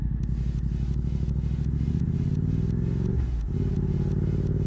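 Yamaha MT-07's parallel-twin engine running under way through an Akrapovič exhaust, heard from the rider's seat; its pitch dips briefly about two-thirds of the way through, then steadies again.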